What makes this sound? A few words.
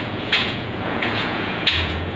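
footsteps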